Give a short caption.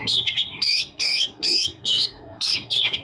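Oriental magpie-robin (kacer) singing.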